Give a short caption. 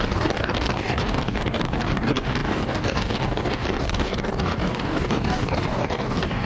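Steady wind rush on the microphone over a touring motorcycle's engine running at highway cruising speed.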